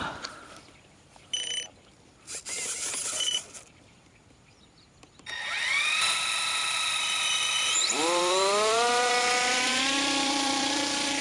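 Small electric motors of a radio-controlled Magnus-effect model aircraft spinning up on the ground. A high whine rises and holds about halfway through, a second, lower whine rises about two seconds later, and both then run steadily. Before that there are a few short knocks and rustles.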